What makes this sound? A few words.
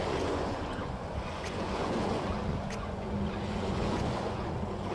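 waves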